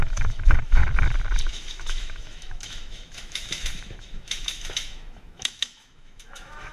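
Handling and movement noise from a body-worn camera during fast movement: thuds and rattling, loudest in the first second and a half, then scattered sharp clicks and knocks. A brief pitched squeak comes near the end.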